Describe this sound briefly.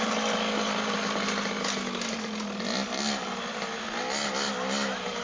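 Small 50cc two-stroke Beta minitrial motorcycle engine being ridden over rough ground.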